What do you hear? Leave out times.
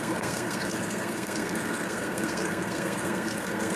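Floured fish steaks shallow-frying in hot oil in a wok: a steady sizzle with occasional sharp pops and ticks, over a steady low hum.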